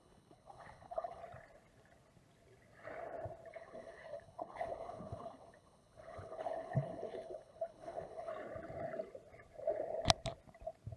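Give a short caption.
Muffled underwater water noise picked up through an action camera's waterproof housing.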